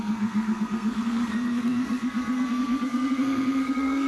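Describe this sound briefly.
Turbomeca Palouste gas-turbine air-start unit spooling up, the normal sound of a healthy start.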